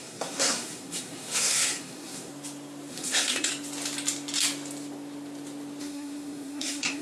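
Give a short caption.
Metal tubes and plastic fittings of a Baybee Cradle D03 frame clinking and knocking as it is handled and fitted together, in scattered sharp clicks, over a steady low hum.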